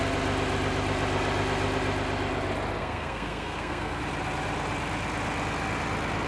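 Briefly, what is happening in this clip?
An engine running steadily at idle, a low even hum.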